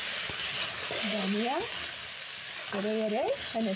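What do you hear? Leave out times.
Cauliflower florets sizzling as they fry in oil in a kadai, with a spatula stirring them and scraping and clicking against the pan.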